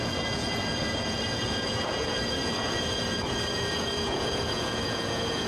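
JR Shikoku 7200 series electric train rolling slowly past along the platform, with steady high-pitched whining tones over a rumble and a few irregular clacks of wheels over the rail joints.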